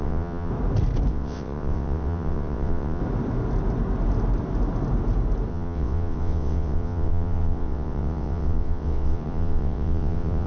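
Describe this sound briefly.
Steady low rumble of road and engine noise heard from inside a moving car's cabin.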